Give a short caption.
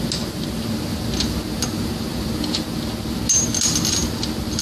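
Irregular light metallic clicks and clinks of steel parts and hand tools on a mechanical seal and its bolts inside a centrifugal pump's bearing frame, as the seal is positioned and secured.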